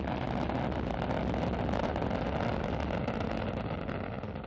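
Rocket engine firing: a loud, steady rushing rumble that begins to fade near the end.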